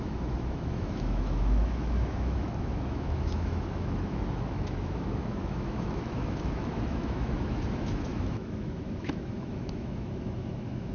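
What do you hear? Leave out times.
Road traffic noise.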